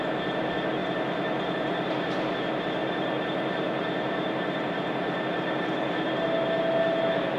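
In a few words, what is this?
diesel locomotive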